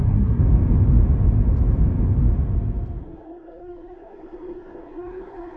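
Steady road and engine noise inside a moving car's cabin, a loud low rumble with hiss. It fades out and drops away sharply about three seconds in, leaving a much quieter steady hum of two held tones.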